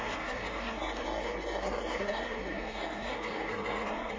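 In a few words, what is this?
coffee machine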